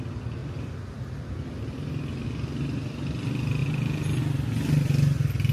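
Street traffic: a car engine growing louder as it approaches and passes close by, loudest about five seconds in.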